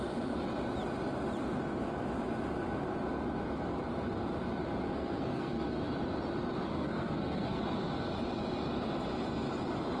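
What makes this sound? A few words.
jet airliner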